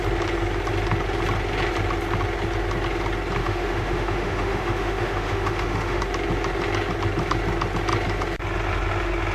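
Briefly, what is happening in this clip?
Steady mechanical hum of a running motor, like a fan.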